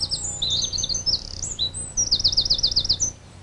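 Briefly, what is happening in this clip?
Birdsong: several birds chirping and twittering high up.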